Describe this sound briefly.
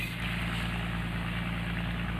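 An engine on board a fishing boat running steadily, a low, even hum.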